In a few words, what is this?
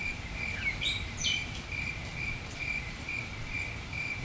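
insect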